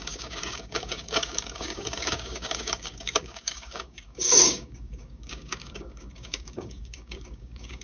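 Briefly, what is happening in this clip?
A person chewing a burrito with their mouth closed.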